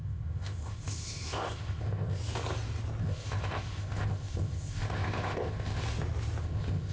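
Molded baking soda being crushed and crumbled by hand, with soft crumbling powder and a sharper crunch about once a second. A steady low hum lies underneath.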